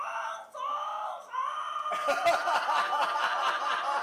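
Film soundtrack played over a hall's loudspeakers: a high voice calling out, sliding upward in pitch and then holding one long high note, with a run of sharp knocks or clatters starting about two seconds in.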